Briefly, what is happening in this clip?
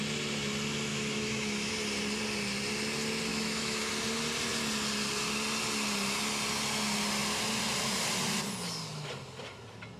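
Turbocharged diesel engine of a John Deere limited pro stock pulling tractor running flat out under load as it drags the sled, its pitch wavering a little under a steady high hiss.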